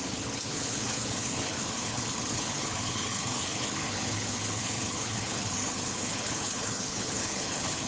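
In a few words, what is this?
machinery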